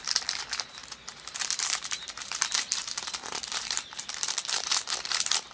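A paper packet of powdered medicine crinkling and rustling in a rapid crackle as it is squeezed and shaken to empty the powder onto a tin of dog food. The crinkling dies down near the end.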